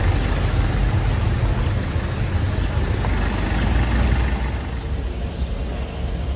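BMW G 310 GS motorcycle's single-cylinder engine running steadily at low speed, with a rush of wind and street noise over it. It gets a little quieter from about four and a half seconds in.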